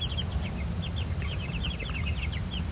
Soundscapes > Nature
Chicks in a backyard 08/19/2024
Sound of chicks in the backyard
farm, birds, chicks